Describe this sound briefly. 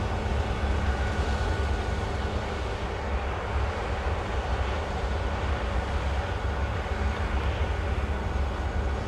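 Claas Lexion 8700 combine harvester running at work with a tractor and grain cart alongside.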